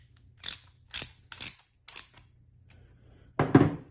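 Small metal parts clicking sharply about twice a second as hands work a wired metal bracket apart, then a louder quick double knock near the end.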